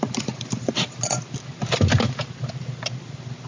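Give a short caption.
Small clicks, taps and scrapes of leather pieces and a hand tool being handled on a plastic cutting board.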